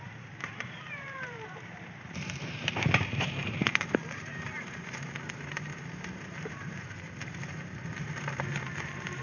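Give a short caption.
Wood fire crackling in a clay tandoor under skewered chicken.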